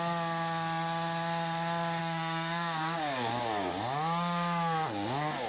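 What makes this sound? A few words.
chainsaw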